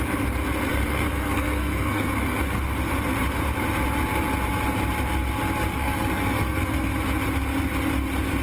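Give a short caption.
Ultralight aircraft's engine running steadily at flight power, a loud continuous drone mixed with the rush of air over the open airframe.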